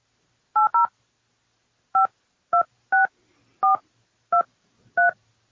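Phone keypad touch tones (DTMF) as a phone number is dialled: eight short two-note beeps at uneven intervals, two close together about half a second in, then the rest spread out about half a second to a second apart.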